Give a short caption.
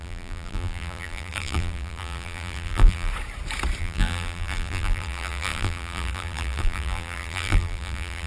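Sea water lapping and slapping against a kayak's hull close to the camera.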